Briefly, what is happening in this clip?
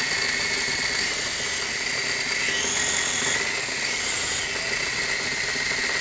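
Small electric motors and plastic gears whirring: a toy helicopter's spinning rotors and the Lego Technic motor gearing that moves it, a steady whine whose pitch slides up and down several times as speeds change.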